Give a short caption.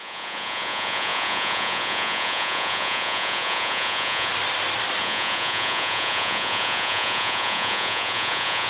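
Hand-held electric drill running steadily with a polishing bit against a resin sculpture, a continuous hissy whir.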